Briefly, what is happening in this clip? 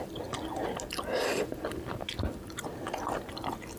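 Close-miked chewing of steamed vegetable dumplings (momos) dipped in chutney: many short mouth clicks.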